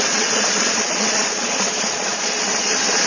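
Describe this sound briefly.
PLGR-150 plastic granulator line running: a loud, steady mechanical rush with no clear rhythm or separate knocks.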